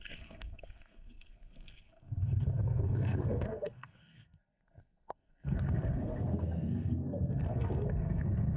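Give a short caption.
Scuba regulator heard underwater.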